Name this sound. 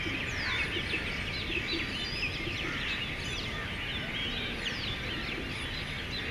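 birds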